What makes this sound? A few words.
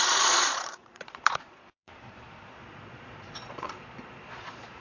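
cordless ratchet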